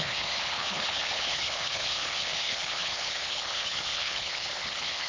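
Small whole fish frying in hot oil in a wok, a loud steady sizzle that eases only slightly over the seconds; the fish have just gone into the oil.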